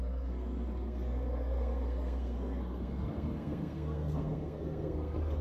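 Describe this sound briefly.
Boat's outboard motor running under way, with a heavy low rumble of engine and wind.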